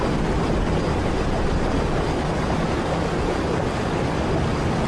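Waterfall: steady rushing of falling water.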